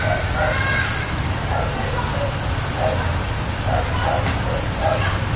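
Insects chirping in short, high pulses at uneven intervals, over a steady low rumble.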